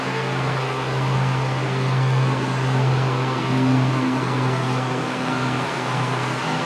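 Dornier 328 turboprop engines and propellers running as the aircraft moves along the runway: a steady low propeller drone with a few fainter overtones. It swells a little midway and fades out near the end.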